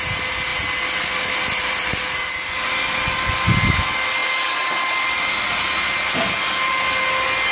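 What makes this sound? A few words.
angle grinder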